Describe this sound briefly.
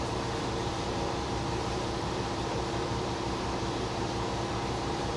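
Diesel railcar's engine idling steadily while the train stands at a station, heard from the cab: a constant hum with several steady tones.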